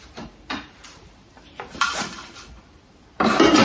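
Light plastic-on-metal clicks and knocks as the lid is put onto a Thermomix TM6's steel mixing bowl, with a louder clatter of sharp clicks near the end as it seats.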